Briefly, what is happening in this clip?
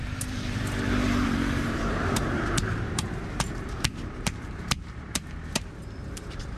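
Knife scraping scales off a large carp on a wooden chopping stump.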